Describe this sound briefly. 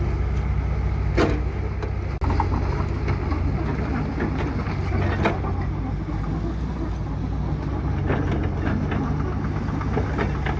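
Diesel engine of a small crawler bulldozer running steadily while it pushes dirt with its blade.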